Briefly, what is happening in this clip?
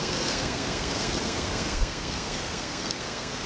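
Steady rushing noise of strong wind through trees and leaves, with a few faint ticks and crackles.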